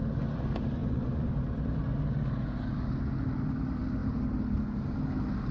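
Evinrude V6 outboard motor running steadily at trolling speed, a constant low drone over the rush of water from the wake.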